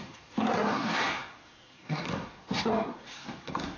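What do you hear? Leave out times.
Thin sheet steel being hand-formed over the clamping bar of a sheet-metal brake, giving a series of irregular metallic clanks, rattles and scrapes with short pauses between them.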